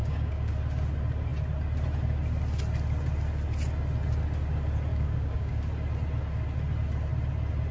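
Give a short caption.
A vehicle engine idling: a steady low rumble that does not change.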